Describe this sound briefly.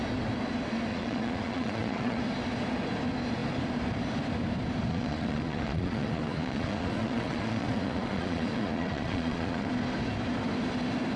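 Tank cars of a freight oil train rolling past, a steady rumble and clatter of steel wheels on rail with a constant droning tone underneath.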